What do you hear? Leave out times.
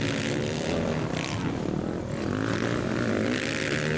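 Several motocross bikes racing past together, their engines revving up and down in overlapping, shifting tones.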